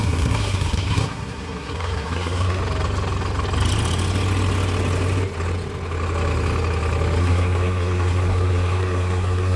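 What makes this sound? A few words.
diesel engine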